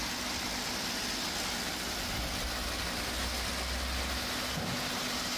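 Large metal pedestal fan running steadily, its blades pushing a constant rush of air with a low, even hum. A deeper rumble swells for about two seconds near the middle.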